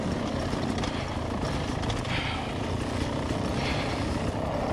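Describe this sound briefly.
Dirt bike engine running with rising and falling revs as the bike is ridden slowly over a rocky ridge trail.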